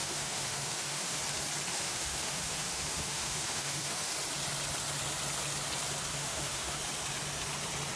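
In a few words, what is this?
waterfall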